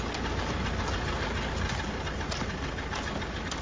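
WWII army jeep's engine idling steadily, a low running hum under a noisy background with a few light clicks.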